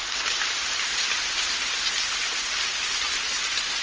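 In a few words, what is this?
rain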